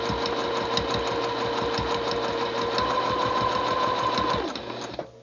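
Juki TL-2010Q sewing machine stitching with a ruler foot: a steady motor hum with fast, even ticking, which winds down and stops about four and a half seconds in.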